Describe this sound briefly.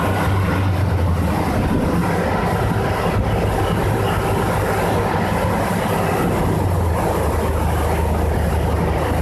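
Car ferry's engines running loud under a rumbling, grinding din as the boat maneuvers into its landing slip.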